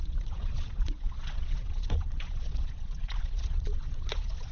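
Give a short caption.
Double-bladed kayak paddle dipping into lake water stroke after stroke, a series of light splashes, over a steady low rumble of wind on the microphone.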